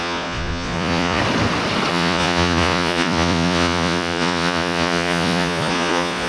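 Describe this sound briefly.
Sea waves breaking and foaming around the rocks.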